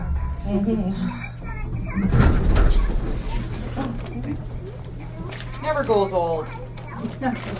St. Luke's Hospital, Milwaukee, WI, USA - elevator
25 September 2016, ~12:00